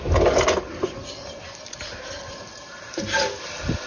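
Soft kitchen handling noise with a few light knocks. Near the end, a wooden spoon stirs butter melting in oil in a non-stick frying pan.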